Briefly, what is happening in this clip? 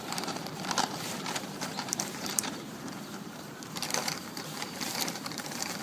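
Small plastic wheels of a child's three-wheeled kick scooter rolling over rough asphalt: a steady gritty rolling noise with frequent crackles and clicks.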